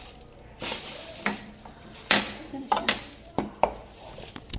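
Kitchen utensils and dishes being handled on a counter: a string of irregular sharp knocks and clinks, some with a short metallic ring, the loudest a little past halfway.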